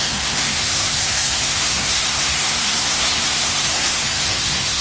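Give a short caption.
Water spraying onto potted water spinach seedlings.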